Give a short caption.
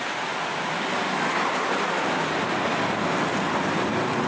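Street traffic with a sport motorcycle riding past close by.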